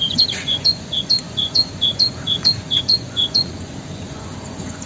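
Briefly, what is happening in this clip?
A small songbird singing.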